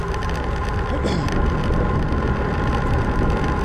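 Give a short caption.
Wind rushing over the microphone and road-bike tyre noise on a fast descent, growing louder as speed builds towards about 53 km/h, with a few sharp clicks from road bumps.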